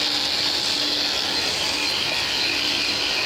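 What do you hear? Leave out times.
K'nex ball machine running: a steady plastic rattle from its lifts and balls rolling along the tracks, with an occasional sharp click.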